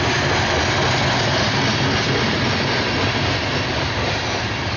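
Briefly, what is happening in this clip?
Coal cars of a long freight train rolling past: a steady rumble and clatter of steel wheels on the rails.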